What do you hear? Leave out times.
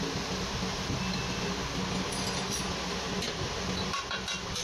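Electric arc welding on the frame of a Toyota Hilux Vigo.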